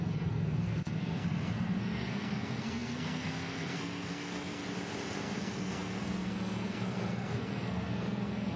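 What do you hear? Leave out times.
Several dirt-track stock car engines running hard in a race, a continuous loud drone whose pitch rises and falls as cars accelerate and go by.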